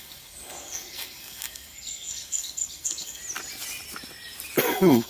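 Small birds calling faintly and high in a series of short repeated notes, with soft rustles of steps through dry fallen leaves. About four and a half seconds in, a loud, short vocal sound from a person falls in pitch, like a grunt or groan.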